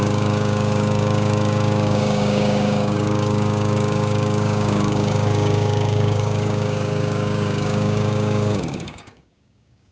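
Walk-behind rotary lawn mower's small single-cylinder engine running steadily at a constant speed just after starting, then shutting off about eight and a half seconds in, its pitch falling as it spins down.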